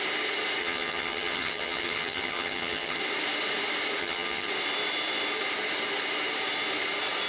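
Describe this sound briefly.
Bucket-top wet/dry vacuum running steadily, sucking out a one-inch steam-boiler condensate line through its hose.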